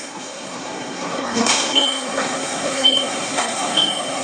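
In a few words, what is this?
CNC mill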